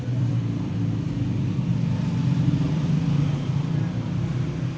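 Steady low engine hum, a little louder in the middle and easing off near the end.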